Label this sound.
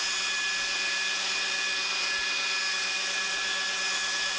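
leaf blower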